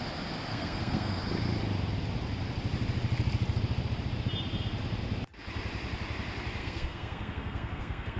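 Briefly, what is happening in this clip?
Steady rush of a muddy mountain river in flood, running very fast and high.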